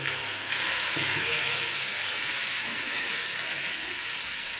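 Sliced tomatoes sizzling in hot oil in a steel karahi as a spatula stirs them, a steady frying hiss.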